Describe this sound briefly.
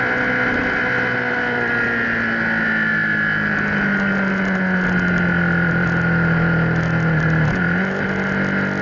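Motorcycle engine under way, its pitch climbing and sagging with the throttle and dropping sharply at several gear changes, over a steady high-pitched rush of wind.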